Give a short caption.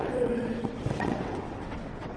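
Tennis rallies on a grass court.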